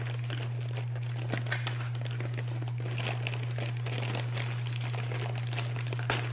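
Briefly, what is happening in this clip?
Thin plastic bag crinkling and rustling as it is cut open and hands dig into it, with many small sharp crackles, over a steady low hum.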